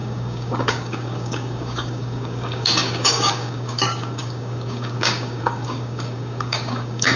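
A fork clicking and scraping against a plate as pasta is twirled and lifted, in a dozen or so short scattered clicks, the loudest about three seconds in, over a faint steady low hum.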